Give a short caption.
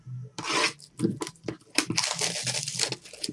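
Clear plastic shrink wrap being torn and pulled off a trading-card box, crinkling and rustling in quick bursts, with the box handled against the table.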